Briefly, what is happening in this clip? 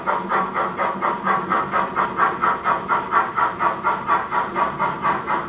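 Model steam locomotive sound from a small H0-scale tank engine: a steady, even chuffing exhaust with hiss that keeps the same quick rhythm throughout as the locomotive runs slowly with its freight train.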